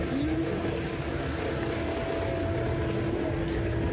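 Minibus engine running close by in street traffic, a steady low drone with a constant hum tone.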